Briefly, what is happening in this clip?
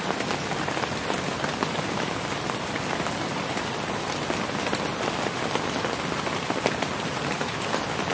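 Steady rainfall, an even wash of falling rain with scattered sharper drop splashes standing out here and there.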